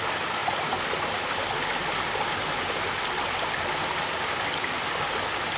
中路坑, 桃米里, Puli Township - small waterfall and Stream
small waterfall, small Stream
Zoom H2n MS+XY